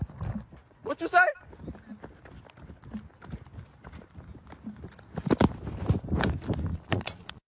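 Muffled rustling and irregular thumping picked up by a smartphone microphone inside the pocket of a man running on foot: fabric rubbing over the mic and the jolts of his footfalls, heavier near the end. A brief voice cuts in about a second in.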